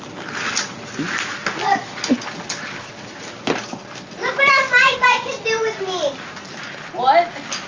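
A child's high-pitched voice calling out for about two seconds midway, with a shorter call near the end; a few sharp clicks come before it.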